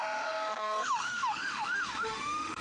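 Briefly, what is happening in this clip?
Several emergency vehicle sirens wailing at once, their slow rising and falling sweeps overlapping.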